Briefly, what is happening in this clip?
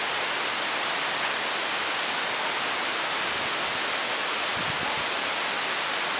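Steady hiss throughout.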